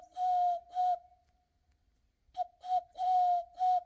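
A man blowing into his cupped hands, making a hollow whistle that imitates a bird's call. It comes as two matching phrases of four breathy notes on one steady pitch, with the third note of each held longest and a pause of about a second between the phrases.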